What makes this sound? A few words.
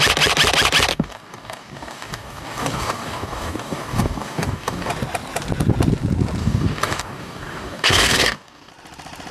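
airsoft gun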